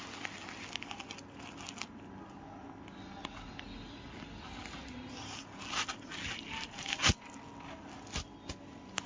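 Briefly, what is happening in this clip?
A parrot moving over a sofa's cloth cushions and blanket: fabric rustling and scraping.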